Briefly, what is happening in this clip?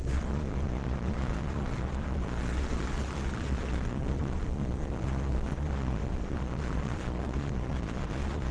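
Steady wind rumble on the microphone of a camera mounted on a motorcycle cruising at about 100 km/h, with the bike running underneath.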